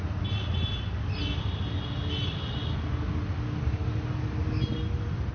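Outdoor traffic ambience: a steady low rumble of road traffic, with a faint held tone from about a second in until near the end, and a few short high chirps.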